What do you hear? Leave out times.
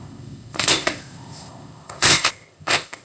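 Piano-key transport buttons of a Philips reel-to-reel tape recorder being pressed and released, giving a run of about twenty sharp mechanical clacks. The last two clacks come further apart.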